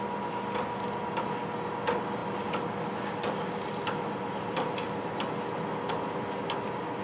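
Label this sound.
pendulum clock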